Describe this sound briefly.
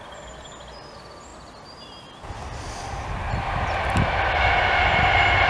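A London Northwestern Class 350 electric train fading into the distance, with a few short bird chirps.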